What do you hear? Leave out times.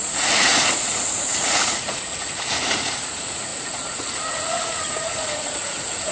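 Dry palm fronds rustling as they are handled on a thatched roof, over a steady high-pitched insect drone.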